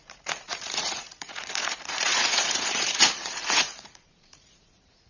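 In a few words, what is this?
plastic packaging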